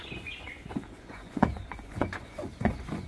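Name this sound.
footsteps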